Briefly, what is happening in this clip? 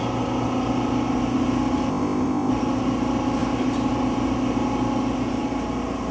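Steady low electrical hum and drone made of many held tones.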